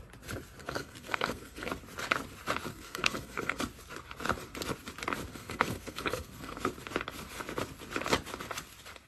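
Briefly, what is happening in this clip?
Paper US dollar bills being counted and flicked through by hand, a dense rustling and crinkling in two long stretches.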